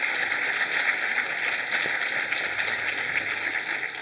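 Audience applauding, a dense steady patter of many hands clapping that begins to fade near the end.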